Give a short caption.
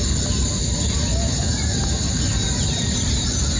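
Morning ambience of insects and birds: a steady high insect drone with many short bird chirps and calls scattered through it, over a low steady rumble.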